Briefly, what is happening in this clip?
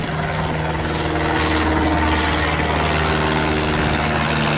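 Cessna 172R Skyhawk's four-cylinder piston engine and propeller droning at takeoff climb power as it flies overhead.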